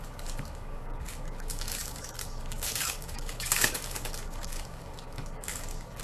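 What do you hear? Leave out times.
Foil trading-card pack wrappers being torn open and crinkled by gloved hands, in irregular sharp rustling strokes with short pauses between them.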